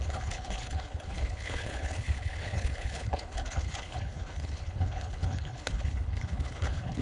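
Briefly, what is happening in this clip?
Steady road and wind rumble from a slowly moving vehicle on a road.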